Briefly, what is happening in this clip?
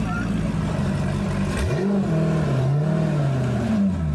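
Hennessey Venom GT's twin-turbo V8 revving, loud, its pitch sweeping up and down several times.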